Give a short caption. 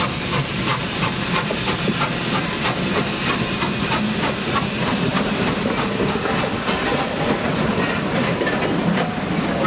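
Norfolk & Western 611, a J-class 4-8-4 steam locomotive, pulling away, its exhaust chuffs quickening as it picks up speed.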